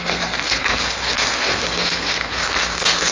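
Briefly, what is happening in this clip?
Plastic bubble wrap crinkling and crackling as it is handled and pulled off a package.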